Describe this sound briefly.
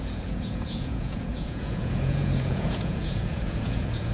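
Small birds chirping repeatedly in the background, many short high chirps, over a steady outdoor hum.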